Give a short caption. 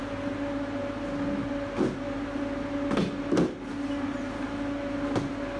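Steady hum of a refrigerated delivery truck's cooling unit, with scattered knocks and thuds as cases of canned soda and plastic crates are set down in the cargo box.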